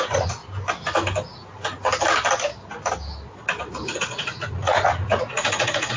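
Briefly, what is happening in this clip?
Typing on a computer keyboard: quiet runs of quick keystrokes broken by short pauses.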